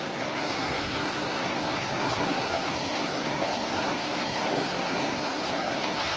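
Heavy rain falling steadily, an even rushing hiss that cuts in suddenly just after the start.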